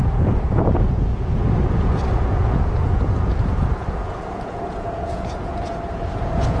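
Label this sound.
wind noise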